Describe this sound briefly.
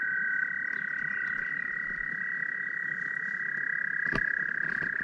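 Frogs trilling from the lakeshore.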